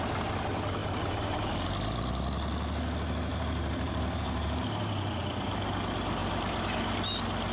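Six-cylinder diesel tractor engine running steadily, heard from the driver's seat. Its low note shifts for a few seconds in the middle.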